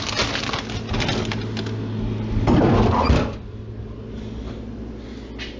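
Items being handled inside an open refrigerator freezer compartment: rattling and clattering, loudest a little before halfway through, with one sharp knock.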